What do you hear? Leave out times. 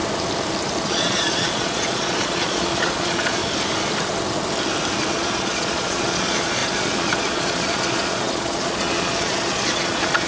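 Beef patties sizzling steadily in oil in a frying pan.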